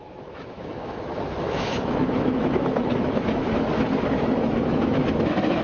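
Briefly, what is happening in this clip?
Px48 narrow-gauge steam locomotive running along with a steady rumble and rattle.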